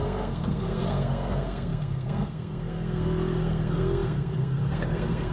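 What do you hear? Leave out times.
Polaris RZR side-by-side's engine revving and running under load as it crawls up a rock ledge.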